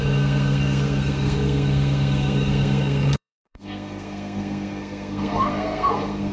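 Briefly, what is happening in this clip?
Steady hum from a laser engraving machine, cut by two short gaps.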